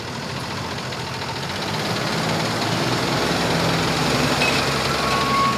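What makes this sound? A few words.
box truck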